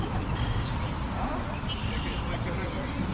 Humber River Park - Between Old Mill Subway station and Bloor street
Recorded right next to the river between the railway and the road.
Recorded on a Zoom H2N